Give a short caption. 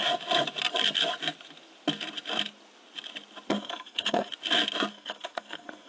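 Knocks, rubbing and scraping from a Onewheel XR board being handled and set level for riding.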